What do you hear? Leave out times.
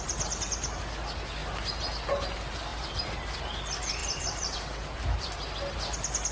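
Steady hiss of falling rain with birds calling over it.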